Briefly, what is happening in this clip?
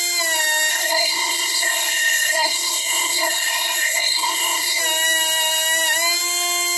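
Pencil die grinder with a small abrasive stone running as a steady high whine over a hiss, grinding the jaws of a four-jaw lathe chuck true.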